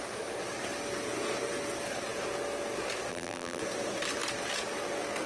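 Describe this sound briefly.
Dyson Cinetic Big Ball upright vacuum cleaner running steadily, a whoosh of air with a constant whine, as its head is pushed over porch mats.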